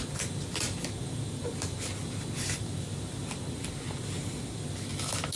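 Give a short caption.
Scattered light clicks and crinkles of a plastic adhesive stencil transfer being handled and lined up on a board, in short clusters with quiet between.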